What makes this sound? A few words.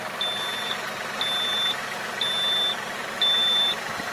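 warning beeper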